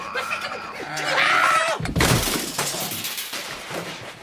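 A loud crash of something breaking and shattering about two seconds in, dying away over a second or so. It comes after a wavering, voice-like sound.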